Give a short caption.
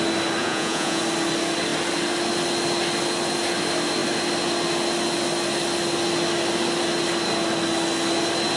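Kärcher Puzzi 100 spray-extraction cleaner's suction motor running steadily, a steady hiss of rushing air with a held whine, as its hand upholstery nozzle sucks across a fabric chair seat.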